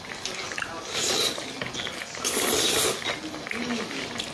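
Close-up eating noises from a person chewing hot pot food, with two louder noisy bursts about a second in and near three seconds in, the second with a sharp click.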